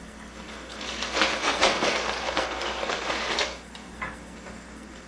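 Snack packaging crinkling and rustling as it is handled, a dense crackle for about three seconds, then a couple of faint ticks near the end.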